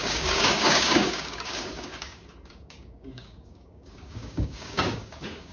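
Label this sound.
plastic bag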